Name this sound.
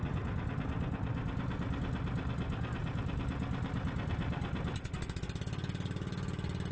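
boat engine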